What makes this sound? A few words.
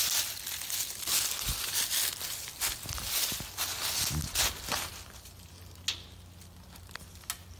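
footsteps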